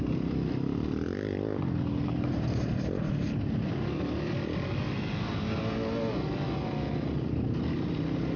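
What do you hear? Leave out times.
Yamaha YFZ450 sport quad's single-cylinder four-stroke engine running hard on a trail ride, its revs rising and falling again and again with the throttle, over a steady rush of wind noise.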